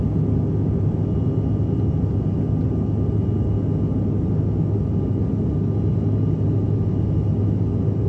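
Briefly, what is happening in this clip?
Steady cabin noise of a CRJ-700 regional jet climbing after takeoff: its rear-mounted General Electric CF34 turbofans and the airflow make an even low rumble, with a faint steady whine above it.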